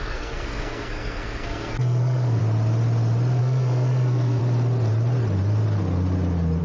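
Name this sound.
dune buggy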